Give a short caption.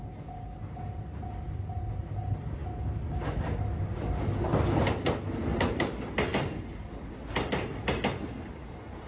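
DD200 diesel-electric locomotive passing close with a low engine rumble.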